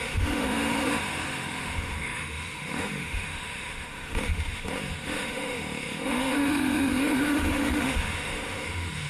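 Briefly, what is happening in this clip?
KTM motocross bike's engine revving hard and backing off again and again as it is raced, with wind rumbling on the helmet-camera microphone.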